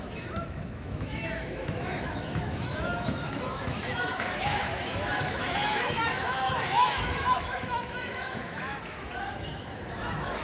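A basketball being dribbled on a hardwood gym floor, with players' sneakers squeaking and spectators talking throughout. The sharpest knock comes about seven seconds in.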